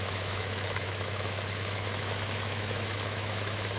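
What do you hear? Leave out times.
Rolls-Royce Griffon 58 V12 aero engine running steadily and loud on a test stand, driving its propeller, with a strong low drone.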